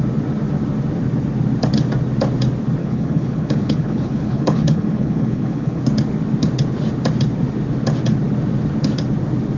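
Computer mouse clicking in quick press-and-release pairs, about nine times, while arrows are drawn on an online chess board, over a steady low hum. The audio cuts out completely for under a second near the end.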